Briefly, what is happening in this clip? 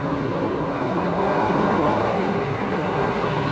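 A motor scooter's engine running while it is ridden, with steady road and wind noise; the engine note and loudness rise and fall a few times with speed.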